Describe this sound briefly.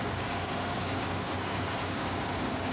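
Tractor-driven paddy thresher running steadily under load while paddy is threshed, a continuous machine drone.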